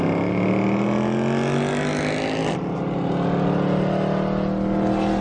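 Car engine accelerating hard, heard from inside the cabin: its note rises steadily, breaks at a gear change about two and a half seconds in, then climbs again.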